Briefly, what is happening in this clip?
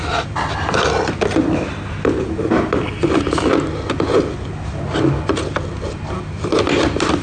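Plastic clicks and scrapes as an Ecovacs Deebot robot vacuum is handled.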